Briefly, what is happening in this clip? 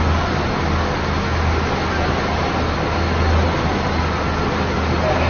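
Steady low rumble filling an underground car park, with indistinct chatter from a crowd of people.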